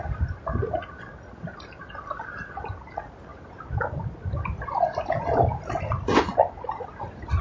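Small choppy waves lapping and splashing at a rocky shoreline, with a few sharp knocks, the loudest near the end.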